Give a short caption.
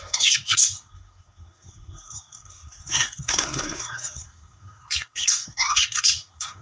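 Budgerigars chirping and squawking in quick clusters of short, high calls.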